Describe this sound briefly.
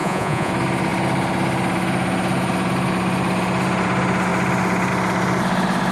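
Yanmar TF 300 single-cylinder diesel engine running steadily, driving a YMM 20 rice mill that is milling and blowing husks out of its discharge pipe.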